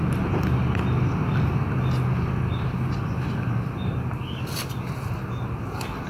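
A steady low rumble runs underneath, with a few faint sharp clicks and ticks from cats eating out of plastic tubs.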